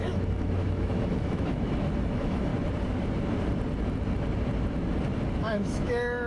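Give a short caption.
Steady road noise of a car driving on a wet highway, tyre and engine rumble heard from inside the cabin.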